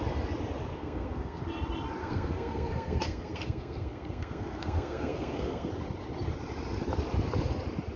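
Road traffic: several cars driving slowly past close by, a steady rumble of engines and tyres, with a few short clicks about three seconds in.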